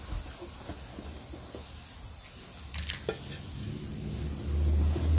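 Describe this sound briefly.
Hand trowel scooping potting soil and tipping it into a clay pot, with faint scrapes and soft soil patter.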